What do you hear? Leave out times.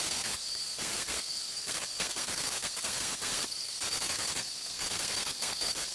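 Compressed-air paint spray gun hissing steadily while spraying paint, the hiss dropping out briefly again and again between passes, with a steady high whistle running beneath it.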